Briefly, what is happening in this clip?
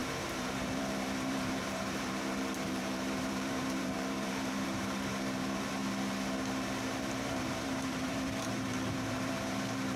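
Steady machine hum, like a running fan, unchanging throughout, with a few faint light clicks.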